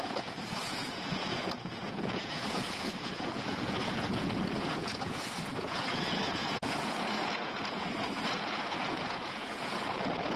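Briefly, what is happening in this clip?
Wind buffeting the microphone over choppy sea water splashing against the hull of a small open boat under way; a steady noise throughout.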